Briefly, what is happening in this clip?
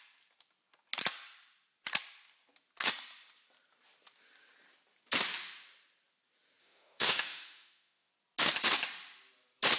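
Airsoft BB rifle firing.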